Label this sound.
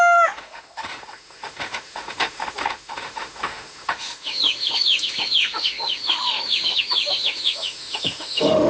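rooster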